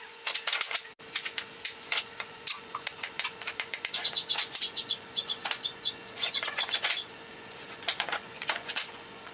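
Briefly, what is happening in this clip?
Scattered short knocks and scrapes of a wooden block being handled on a worktop.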